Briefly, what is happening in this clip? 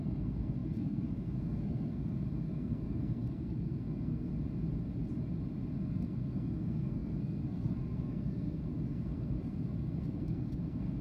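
Steady low cabin rumble of a Boeing 737-800 in flight, the CFM56-7B engines and the airflow over the fuselage blending into one even drone heard from a window seat over the wing.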